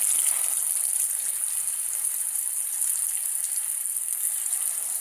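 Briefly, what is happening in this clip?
Hot coconut oil sizzling as pieces of spice-marinated chicken are dropped in to deep-fry: a steady hiss with small crackles that starts suddenly.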